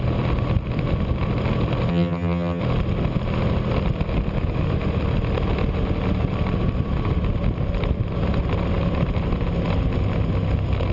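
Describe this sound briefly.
Sport motorcycle engine running steadily at road speed, heavy wind noise on the mic.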